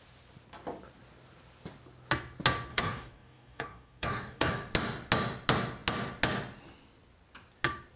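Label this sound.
hammer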